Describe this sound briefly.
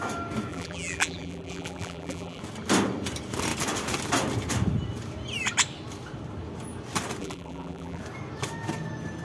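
Caged songbirds fluttering in a wire cage: several bouts of wing flapping.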